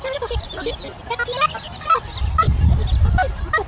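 Gulls calling in short, repeated squawks, overlapping one another. A low rumble comes in about halfway and becomes the loudest sound.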